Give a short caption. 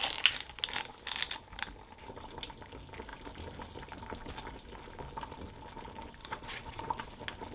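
Soup simmering and bubbling in a small cast-iron pot on a gas hob.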